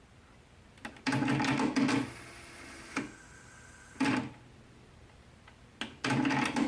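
Pioneer CT-W616DR cassette deck's transport buttons being pressed, its logic-controlled mechanism answering with clusters of clicks and brief mechanical whirs, four times over with pauses between.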